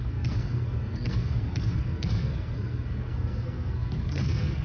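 Volleyball struck and bouncing: a handful of sharp smacks of the ball, the loudest about four and a half seconds in, over a steady low background rumble.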